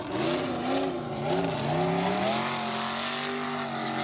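Mega mud truck's engine revving hard, its pitch rising and falling with the throttle about twice a second, then held steady at high revs near the end.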